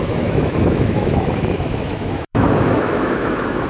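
Steady outdoor city-street background noise, a low rumble with no single clear source, broken by a split-second silent gap about two and a half seconds in.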